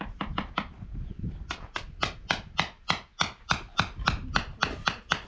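Rapid, regular sharp taps, about three or four a second after a short pause near the start, as white pebbles are set one by one into wet cement.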